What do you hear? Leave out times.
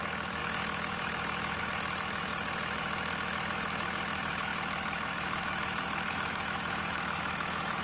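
The 5.9-litre Cummins turbo-diesel inline-six of a 2001 Dodge Ram 2500 idling steadily.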